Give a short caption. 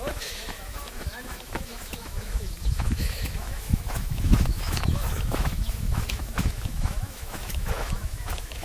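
Footsteps and handling knocks from walking downhill over grass, with wind rumbling on the microphone.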